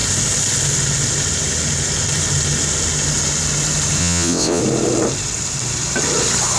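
Pot of meat curry cooking on a gas stove: a steady low hum under a constant high hiss as yogurt is stirred in, with a short higher sound about four and a half seconds in.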